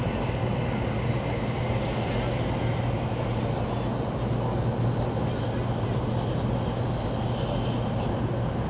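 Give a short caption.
Steady running noise of a Taiwan High Speed Rail 700T train at speed, heard inside the passenger car: a constant low hum under an even rushing noise.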